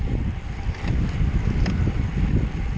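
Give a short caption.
Wind buffeting the microphone of a camera on a road bike being ridden at speed, a steady low rush with road and tyre noise.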